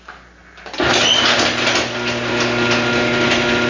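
A door shutting with a knock, then a loud, steady machine hum with a buzzing tone that starts suddenly about a second in and runs on evenly.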